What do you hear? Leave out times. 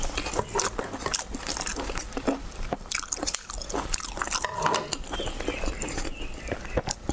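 Close-miked eating: wet chewing, sucking and slurping of soft, chewy pieces of offal from a spicy broth, with many small mouth clicks and smacks.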